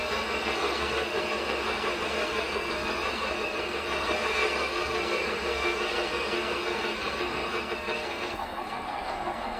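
Metal lathe running while a parting tool cuts a piston-ring groove into a spinning cast iron piston: a steady machine whirr with a high ringing tone that stops near the end.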